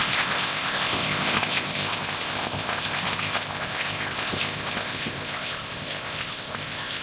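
Peanuts, curry leaves and green chillies frying in hot oil in a steel kadai, stirred with a wooden spatula: a steady sizzle full of fine crackles, over a steady low hum.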